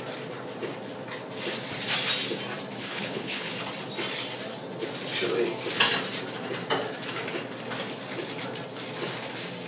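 Kitchen clatter of dishes and utensils being handled, with scattered clinks and a sharper knock about six seconds in, over a pancake sizzling in a frying pan.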